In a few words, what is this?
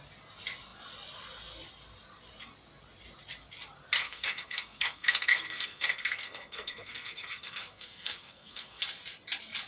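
painting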